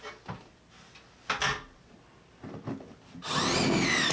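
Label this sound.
cordless drill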